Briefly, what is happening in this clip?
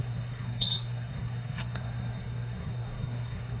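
Steady low hum of room or equipment noise, with a few faint clicks.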